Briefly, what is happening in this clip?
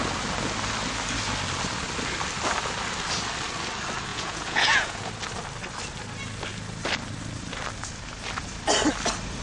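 Honda Civic Type R moving off over gravel: tyre and engine noise under a rough hiss.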